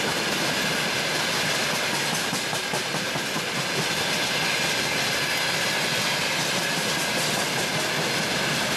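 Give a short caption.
Long freight train of rail tank cars rolling past close by: a steady rumble of steel wheels on rail.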